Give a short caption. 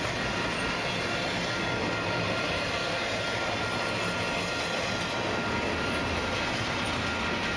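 Union Pacific double-stack intermodal freight train's well cars rolling past close by: a steady rumble and rattle of steel wheels on rail, with a faint steady high whine over it.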